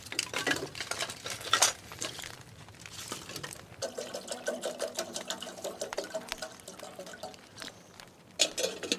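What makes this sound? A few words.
water pouring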